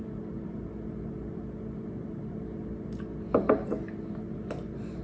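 Steady low hum of room tone; about three and a half seconds in, a short soft knock as a stemmed beer glass is set down on a table, followed by a faint click about a second later.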